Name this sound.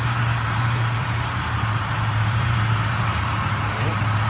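machinery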